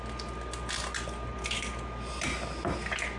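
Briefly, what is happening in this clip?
Eggs being cracked against the edge of a small bowl.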